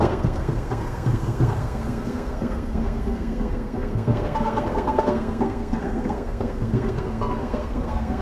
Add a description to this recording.
Today it was very hot and humid in Brussels. As we passed near to the Beurs, we heard amazing Djembe sounds and some guys had gathered on the steps to do amazing African drumming. We were on the other side of the street, and at one point I became fascinated by the way that the drumming sound intermittently dissolved into, and rose out, from the sound of the traffic. Even though it was a very busy, loud street, you can still also hear very slightly the applause of the sleepy folks sat on the steps near the drummers, hypnotised a little bit by the repetitive sound and the languid heat of the day. Recorded with EDIROL R-09 and simply the onboard microphones. Listen out for the nice bicycle bell passing by.